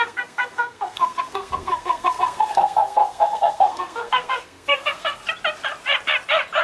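Rapid, repeated chattering calls from a plush monkey toy's built-in sound unit, about four to five a second, set off as a puppy bites and shakes the toy; in the middle the calls run closer together and lower in pitch.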